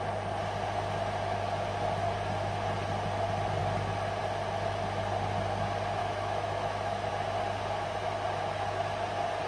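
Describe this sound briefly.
A GU-5B vacuum-tube Tesla coil running at 10–11 MHz, its RF plasma flame burning at the anode. It makes a steady blower-like hiss with a whine and a low hum.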